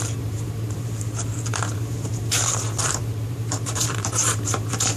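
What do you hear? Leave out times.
A cat batting plastic iced-tea bottle cap rings around the cardboard floor of a box: irregular short bursts of claws and plastic scratching and scraping on cardboard, over a steady low hum.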